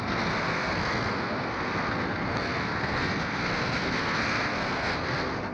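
Loud, steady rush of wind and snow on an action camera's microphone as a snowboard rides fast through deep powder. It cuts in suddenly at the start.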